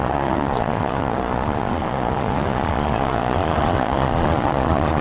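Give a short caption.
Steady city traffic noise from cars and buses.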